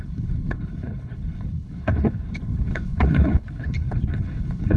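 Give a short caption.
Wind rumbling on the glider-mounted microphone.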